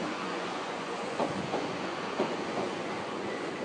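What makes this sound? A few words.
train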